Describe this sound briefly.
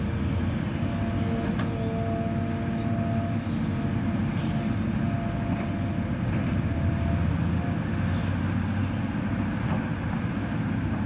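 Hitachi Zaxis 350H excavator's diesel engine running steadily under load as the machine digs soil, with a higher whine that comes and goes over the engine.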